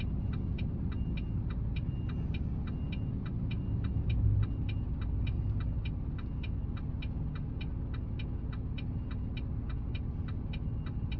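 Volvo FE 320 lorry's diesel engine running low and steady during slow manoeuvring, heard from inside the cab. A fast, even ticking, about two and a half a second, runs over it, and a faint high beep comes and goes for the first few seconds.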